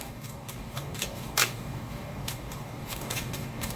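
A deck of Lenormand cards being shuffled by hand: a run of light card flicks and clicks, with one sharper snap about one and a half seconds in.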